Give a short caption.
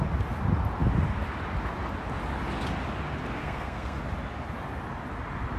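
Road traffic on a wide city street, a steady wash of passing cars swelling and easing, with several gusts of wind buffeting the microphone.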